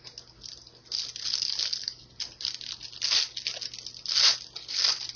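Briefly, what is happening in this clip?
A foil Yu-Gi-Oh! Strike of Neos booster pack wrapper crinkling and being torn open.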